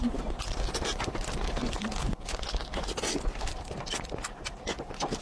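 Close-miked mukbang eating sounds: wet chewing and lip-smacking of hard-boiled eggs coated in spicy sauce, a quick irregular run of moist clicks and smacks.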